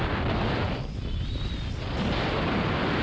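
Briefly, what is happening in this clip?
Heavy wind buffeting on an action camera's microphone from skiing fast downhill, mixed with skis running through soft snow.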